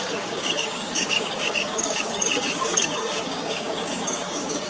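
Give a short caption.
Outdoor wildlife ambience: a dense background chorus of many short, rapid, high-pitched chirps from small birds and insects, running steadily.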